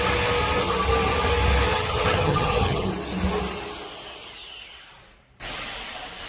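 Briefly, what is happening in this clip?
Handheld electric power tool cutting into a wooden door to fit a lock.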